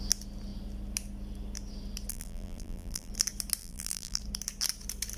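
Small clicks and crinkles from fingers and tweezers handling a swollen lithium-ion pouch battery and its insulation paper, growing busier about three and a half seconds in, over a faint steady hum.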